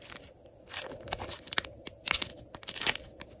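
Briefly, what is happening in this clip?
Plastic piping bag of glitter slime squeezed and handled.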